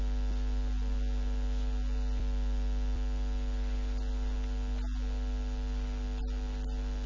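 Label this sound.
mains hum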